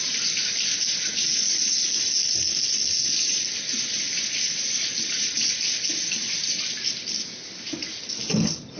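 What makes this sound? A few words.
water faucet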